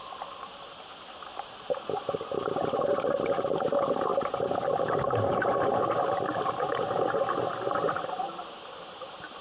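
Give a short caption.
A scuba diver's exhaled air bubbling out of the regulator underwater.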